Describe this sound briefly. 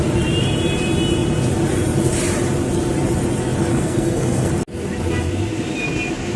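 Bondas deep-frying in a large kadai of hot oil.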